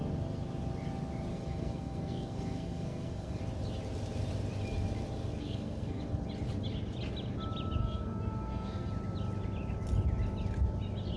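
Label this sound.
birds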